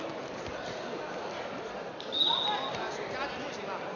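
Indoor arena crowd murmuring and calling out, with a referee's whistle blown once about two seconds in: a single steady shrill tone lasting under a second, the loudest moment.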